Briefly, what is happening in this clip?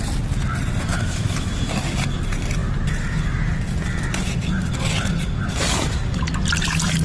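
Water poured and splashed onto soil, trickling and dripping into a muddy puddle in irregular splashes.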